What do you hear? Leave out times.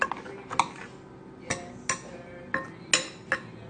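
Metal spoon stirring a liquid marinade in a ceramic dish, clinking and scraping against the bowl in many irregular taps.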